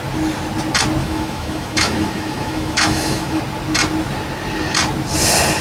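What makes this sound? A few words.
clock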